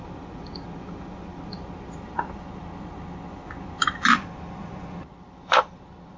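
Handling clicks and taps as a hand fits a wound ferrite toroid onto a plastic mounting board: one light click, a quick cluster of clicks a little after three and a half seconds in, and a single sharp click about five and a half seconds in, the loudest.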